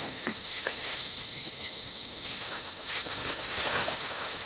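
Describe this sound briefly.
Snared wild boar clacking its teeth in anger: sharp, irregular clicks scattered throughout, over a steady high drone of forest insects.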